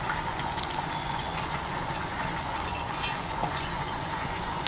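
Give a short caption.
Bread slices frying in ghee on a hot pan: a steady sizzle with scattered sharp pops and clicks.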